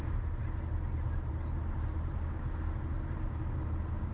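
A car driving, with a steady low rumble of engine and tyre noise and no distinct events.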